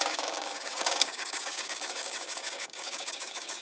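Steel knife blade being stroked across the coarse side of a wet double-sided whetstone: a steady gritty rasp of metal on stone, with a short break about three seconds in.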